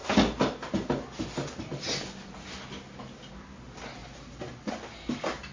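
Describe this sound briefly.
Assembled wooden wardrobe drawers knocking and scraping as they are carried in and set down upright on a tile floor.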